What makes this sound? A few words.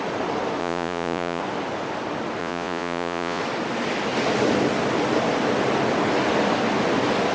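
ocean waves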